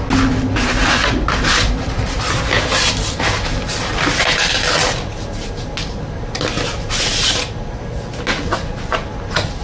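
Packaging of a pack of vinyl decals being opened and the decal sheets handled: irregular rustling and crinkling with many sharp clicks, busiest in the first half.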